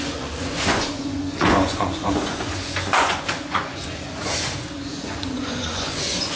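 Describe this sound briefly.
Scattered knocks and thuds.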